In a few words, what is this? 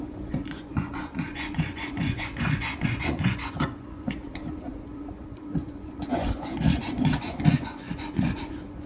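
dog panting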